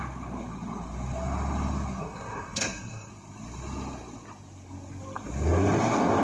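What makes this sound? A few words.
4WD engine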